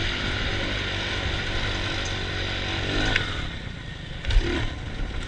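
Small dirt bike engine running steadily while riding over a rough trail, with a sharp thump about three-quarters of the way through. The sound cuts off abruptly just before the end.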